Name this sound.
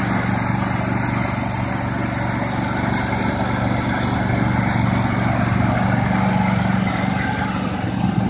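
riding lawn mower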